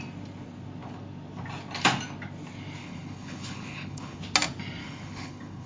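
Two sharp clacks of kitchen utensils knocking as they are taken off a hanging utensil rail, about two seconds and four and a half seconds in, over a faint steady low hum.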